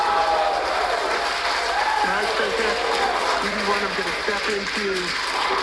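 Steady hiss with faint, indistinct voices in it, from the spacewalk livestream's audio.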